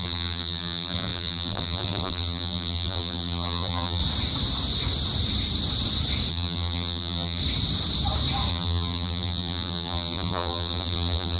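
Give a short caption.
Insect chorus.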